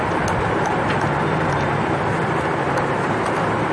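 Steady background rumble with a low hum, and a few faint clicks and scrapes of a screwdriver turning the screw on a sewing machine's metal rotary hook.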